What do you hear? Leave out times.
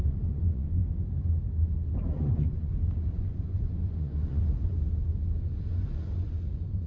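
Steady low road and engine rumble heard inside a Toyota Calya's cabin while it drives, with a few brief swells of louder noise along the way.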